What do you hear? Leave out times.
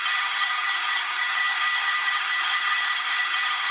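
Sound-decoder recording of a Class 67 locomotive's GM-EMD diesel engine idling, played through a OO gauge model's small onboard speaker. It is a steady, thin engine rumble with no deep bass and a constant high whine running through it.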